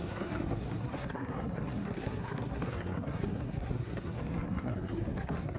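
Steady wind buffeting the microphone over water splashing and hissing along the hull of a 1970s American Mariner 23 sailboat moving under way.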